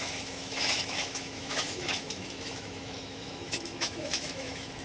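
Plastic grocery bags rustling and crinkling in short irregular bursts as they are handled, over a steady low hum.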